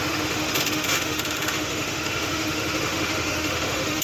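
John Deere tractor's diesel engine idling steadily with an even firing beat, with a few light clicks over it.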